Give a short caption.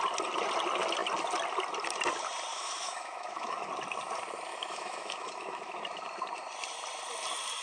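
Underwater recording of a scuba diver breathing through a regulator, with exhaled bubbles rushing and bubbling out.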